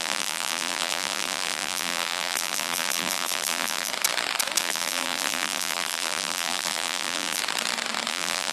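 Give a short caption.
Continuous dense crackling and rustling, with many sharp clicks coming thick and fast throughout.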